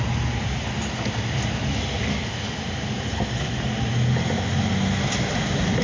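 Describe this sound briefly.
Inside a Solaris Urbino 18 III articulated city bus on the move.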